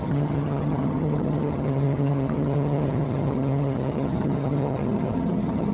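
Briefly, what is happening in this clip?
Segway x2 off-road transporters' electric drive motors whining as they are ridden at speed in a race, the pitch rising and falling slowly with speed, over a steady rumble of wind on the microphone.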